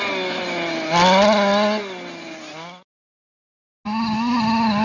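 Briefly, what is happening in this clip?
Small two-stroke engine of a 1/5-scale gas RC trophy truck revving up and down as it drives, its pitch rising and falling again and again.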